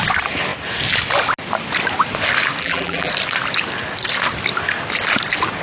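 Water being bailed out of a shallow muddy pool with a small plastic container: repeated scoops and splashes, irregular and several a second, as each load is thrown out over a mud dam.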